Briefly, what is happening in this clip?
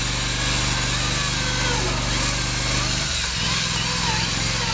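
Hydraulic ICS diamond chainsaw cutting concrete, its water-fed diamond chain grinding steadily through the wall over a steady low hum.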